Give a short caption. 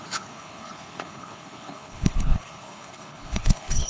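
Birds chirping now and then in the background.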